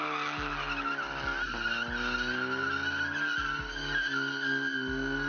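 Pickup truck doing donuts: tires squealing steadily while the engine is held at high revs.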